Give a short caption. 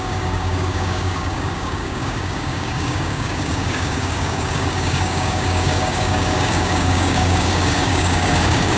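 Diesel locomotive engine running steadily as the engine approaches and passes close by.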